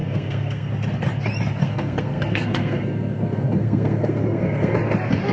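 Zoo train heard from on board while moving along its track: a steady low rumble with irregular clicking of the wheels over the rails and joints.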